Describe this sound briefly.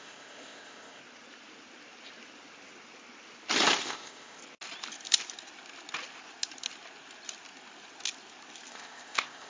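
Shallow creek water running steadily over rocks.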